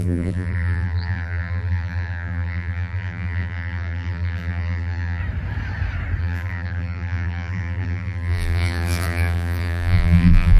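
Birds calling over a marsh pool, many short calls overlapping, over a low rumble. About three-quarters of the way through come a few louder low thumps and rustles.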